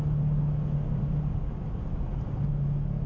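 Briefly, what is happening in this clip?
A car engine running at highway speed with road rumble, heard from inside the cabin. Its note shifts in pitch now and then as the car speeds up and eases off.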